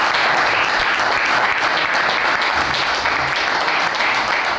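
Audience applauding, many hands clapping at once in a steady patter.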